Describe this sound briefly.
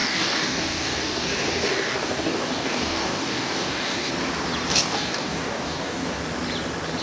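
Steady outdoor background rumble.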